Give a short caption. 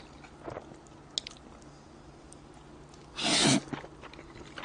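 Close-up eating sounds of a person having bibim-myeon noodles and beef brisket.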